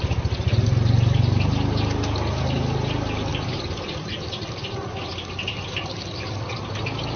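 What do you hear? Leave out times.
Sauce-glazed chicken skewers sizzling and crackling on a hot wire grill.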